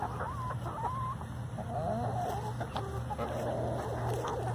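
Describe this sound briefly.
A flock of chickens clucking and calling softly while they feed.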